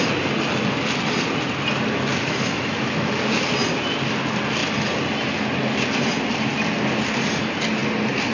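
Ice candy packing machine running: steady mechanical clatter over a low hum, with scattered sharp clicks from its moving parts.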